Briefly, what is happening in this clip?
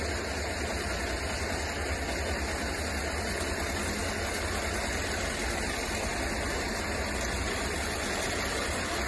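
Engine of an old articulated wheel loader running steadily as it moves a trailer of firewood, with wind rumbling on the microphone.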